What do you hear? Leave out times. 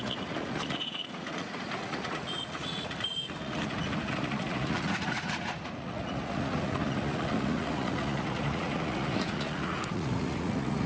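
Street traffic: motorcycles and other vehicles running past in a steady engine-and-road rumble.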